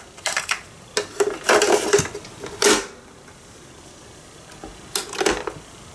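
Clicks and plastic clatter from handling a cassette and the 1970 Magnavox cassette player's controls: a run of small clacks, then one sharp clack about two and a half seconds in as the cassette compartment door snaps shut, then a couple of clicks near the end as the top lever control is turned.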